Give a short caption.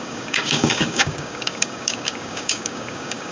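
Small, sharp plastic clicks and taps, irregular and about a dozen in all, from fingers handling a plastic transforming robot figure while pressing a tiny face-mask piece onto its head. The mask is fiddly to make stay on.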